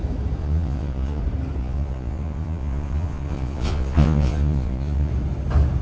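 A heavy vehicle running with a steady low rumble, with a few sharp knocks, two close together about four seconds in and another about five and a half seconds in.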